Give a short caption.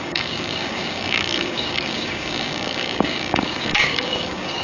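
Bull terrier eating dry kibble from a metal bowl: scattered crunches and clicks of teeth and muzzle against the bowl.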